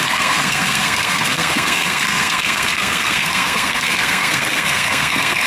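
Small mountain stream running over rocks and little cascades, a steady rush of water.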